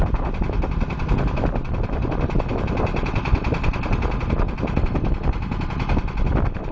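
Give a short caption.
HF120W water well drilling rig with its diesel engine running: a loud, rapid, unbroken clatter of knocks.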